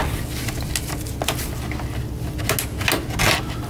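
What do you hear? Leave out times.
Guitar pick prying along the seam of a gaming laptop's plastic bottom panel, with a run of irregular sharp plastic clicks and snaps as the panel's clips pop loose.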